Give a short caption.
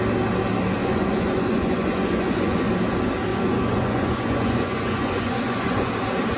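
Boeing 777-300's twin jet engines running steadily at taxi power as the airliner rolls in toward its stand: a loud, even jet noise with a low hum beneath it.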